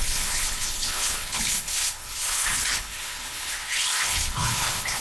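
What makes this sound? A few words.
stone block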